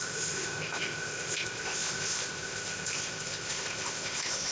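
A person chewing a mouthful of chicken, rice and mushy peas: faint wet mouth sounds with a few soft clicks, over a steady low electrical hum.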